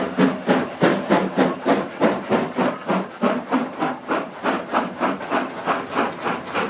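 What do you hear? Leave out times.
Austerity 0-6-0ST saddle-tank steam locomotive working hard uphill under load.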